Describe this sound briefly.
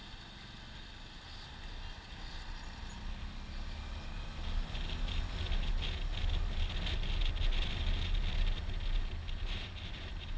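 Suzuki V-Strom 650 XT's V-twin engine pulling away from slow traffic, its pitch rising.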